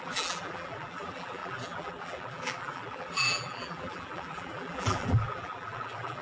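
Kitchen clicks and clinks: a bright ringing clink of a dish or utensil a little after two and a half seconds in, then a low thud as a refrigerator door is pulled open, over a faint steady hum.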